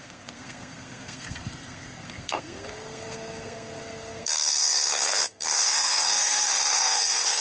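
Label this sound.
mini grinder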